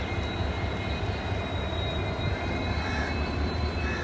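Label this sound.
diesel locomotive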